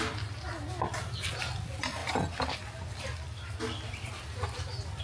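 A few sharp knocks and clicks of things being handled, the loudest about one second and two seconds in, over a faint steady low hum.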